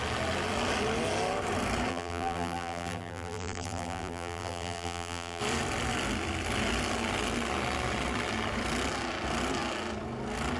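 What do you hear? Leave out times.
Demolition-derby pickup trucks' engines running loud and rough under load as two trucks hooked together shove and drag each other.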